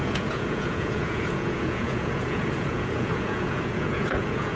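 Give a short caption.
A knife chopping fish on a cutting board.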